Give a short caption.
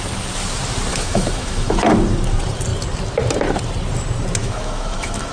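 Wood fire burning in a metal stove's firebox: a few sharp crackles and knocks over a faint steady hiss.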